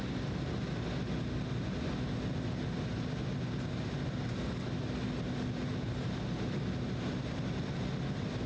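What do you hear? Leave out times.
Steady cabin noise inside an Embraer E190 airliner on final approach: a low rumble from its two GE CF34 turbofans and the airflow, with a faint steady hum.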